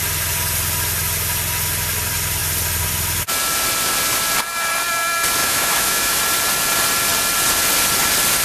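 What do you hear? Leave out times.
Small gasoline engine of a homemade bandsaw sawmill running steadily with its blade turning.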